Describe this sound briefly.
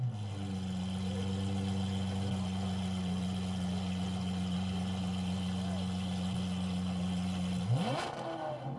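Lamborghini Aventador SVJ's V12 idling steadily, revved repeatedly in quick throttle blips.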